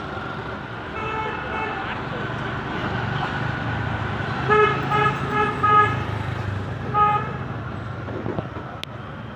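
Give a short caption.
Vehicle horns honking in street traffic.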